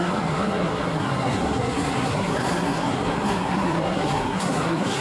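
Mercedes-Benz Citaro C2 city bus under way: a steady low engine hum mixed with rolling road noise, with a few light rattles near the end.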